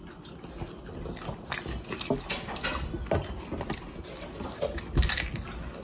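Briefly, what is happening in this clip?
Crunchy potato chips being bitten and chewed, giving irregular crisp crunches and crackles.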